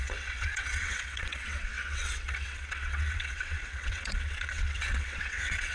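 Ice hockey skates scraping across outdoor pond ice, with sharp clacks of sticks on the puck several times, the loudest about three and a half seconds in, over a steady low rumble.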